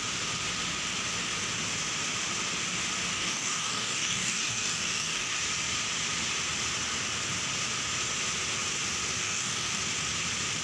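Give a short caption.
Heavy rain pouring down steadily on a wet road: a constant loud hiss.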